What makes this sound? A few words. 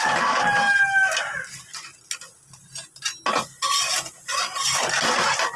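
rooster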